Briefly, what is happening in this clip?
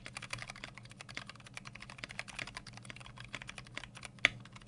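Steady typing on a custom 60% mechanical keyboard, a Tofu60 with a brass plate, EVA foam in the case and lubed, filmed Gateron Brown KS-3 tactile switches.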